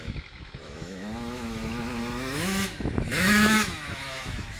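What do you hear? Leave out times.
Yamaha YZ85's two-stroke single-cylinder engine revving hard in bursts, the pitch climbing and dropping back at each gear change.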